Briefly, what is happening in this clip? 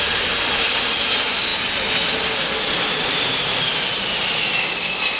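Boeing 747-400 freighter's four jet engines on final approach, passing low overhead.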